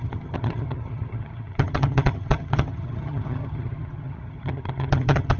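Aerial firework shells bursting in a professional display: a rapid cluster of sharp bangs about two seconds in and another near the end, with scattered single bangs between, over a continuous low rumble.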